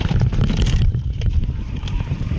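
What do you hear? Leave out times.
Wind buffeting the microphone while a mountain bike runs fast down a dirt trail, its tyres rumbling over the ground and the bike rattling. Three sharp clattering knocks come through the run.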